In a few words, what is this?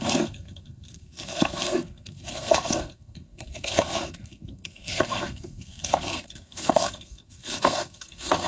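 knife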